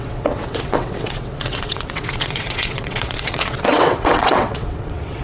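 Small plastic parts bag crinkling and rustling as parts are taken out of it, with light clicks of the parts being handled; two louder rustles come about three and a half seconds in.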